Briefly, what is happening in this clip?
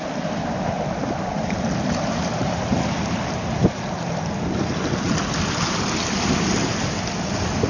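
Jetfoil high-speed ferry (a gas-turbine, waterjet-driven hydrofoil) passing at speed on its foils: a steady rushing noise of engines and water spray. Wind buffets the microphone.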